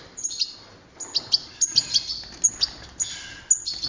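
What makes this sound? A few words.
goldfinch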